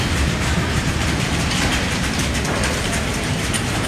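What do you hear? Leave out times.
Steady low rumbling background noise of a supermarket aisle lined with refrigerated cases.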